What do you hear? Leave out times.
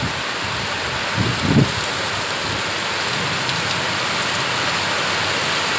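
Heavy rain falling steadily, an even hiss.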